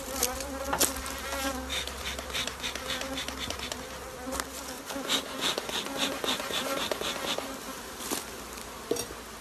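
Honeybees buzzing steadily around an open hive, with runs of quick puffs from a beekeeper's bellows smoker. The colony is getting extra smoke to calm it because it is on the defensive side.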